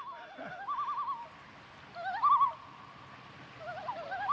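Common loons giving their wavering tremolo call in several short bouts. A higher and a lower voice overlap, and the longest bout comes near the end.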